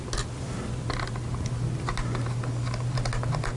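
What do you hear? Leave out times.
Small screws being turned out of a Fluke 1730 energy logger's plastic battery panel.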